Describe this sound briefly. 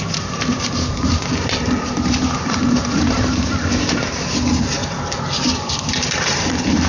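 Reformed gym chalk crushed by hand in a plastic tub.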